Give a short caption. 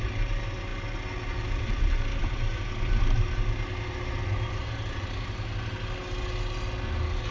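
An excavator's engine running steadily, heard from inside the cab, with bursts of stones clattering and rattling as the bucket scoops and tips rubble.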